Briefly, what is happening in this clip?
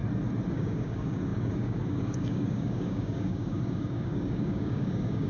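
Norfolk Southern diesel locomotives leading an approaching intermodal freight train: a steady low engine rumble.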